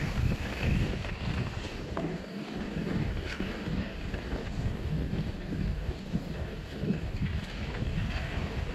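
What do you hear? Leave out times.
Mountain bike riding down dirt singletrack, heard from the rider's own bike: a steady rumble of tyres and wind on the microphone, with occasional sharp clicks and knocks over bumps.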